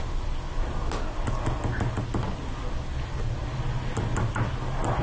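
A disc-tipped stylus tapping on a phone's glass touchscreen, dabbing dots: faint, irregular clicks, a few in the first half and a quick cluster near the end.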